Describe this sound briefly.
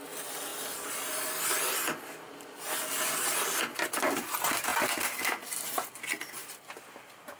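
Hands handling and working on a foam RC model plane at a workbench: scattered clicks, knocks and rustles.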